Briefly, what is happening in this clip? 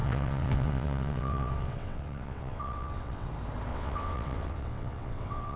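Road train's diesel engine pulling away and accelerating through the gears, its pitch climbing and dropping back at each shift, heard from inside the cab.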